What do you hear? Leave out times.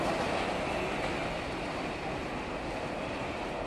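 A train running past close by on the tracks below.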